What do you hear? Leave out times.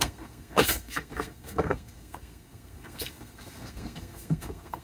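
Knocks, clicks and rustling of a Makita EA6100P chainsaw being handled and laid on its side on a towel-covered table.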